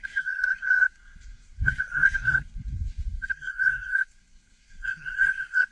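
A small hand-held flute blown in about five short notes, each under a second, all at the same high pitch with a slight warble. A low rumbling noise comes and goes between them.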